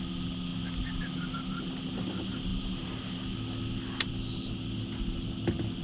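Yamaha 90 hp outboard motor idling, a steady low hum, with a few faint clicks about three and a half to five and a half seconds in.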